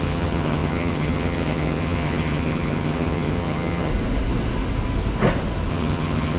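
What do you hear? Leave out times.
Steady city street traffic: a continuous low rumble of passing vehicles.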